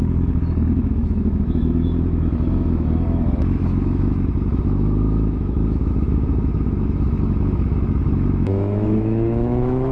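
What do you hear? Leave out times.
Honda CBR1000RR Fireblade's inline-four engine heard from the rider's seat. It pulls steadily at low speed.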